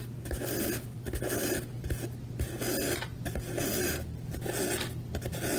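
Yarn being drawn through the warp strings of a cardboard weaving loom: faint, irregular rubbing strokes, about two a second, as the yarn and fingers slide over the cardboard.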